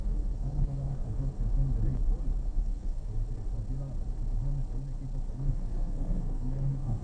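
Steady low rumble of a car's engine and road noise heard inside the cabin while creeping in slow traffic, with a muffled low voice running underneath.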